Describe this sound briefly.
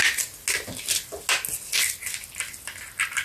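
A small dropper bottle of alcohol ink being shaken in gloved hands: a run of short, irregular clicks and taps, the first the loudest.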